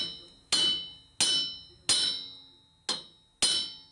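Six sharp, ringing metal blows on a steel seat driver, about two-thirds of a second apart, driving a valve seat insert into the counterbore of a Honda CB77 cast cylinder head. The ring of each blow is how the machinist tells when the seat has bottomed.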